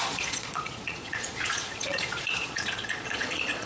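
Copper sulphate solution dripping from a squeezed wad of wet activated charcoal through a stainless-steel cone filter into a glass of the solution: a quick, uneven run of small drops, several a second.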